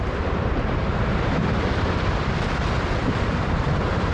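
Wind buffeting the microphone in a steady, rumbling rush, with no other clear event.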